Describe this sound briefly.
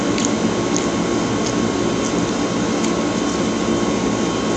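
Steady background hiss with a faint steady tone, and a few faint clicks of a plastic fork against a takeaway food container as the last bits of waffle are scraped up.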